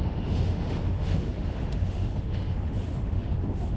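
Wind rumbling on the microphone over water around a small fishing boat, with faint soft splashes about once a second.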